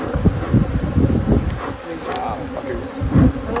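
Honeybees buzzing around an opened hive, with irregular low thumps and bumps throughout.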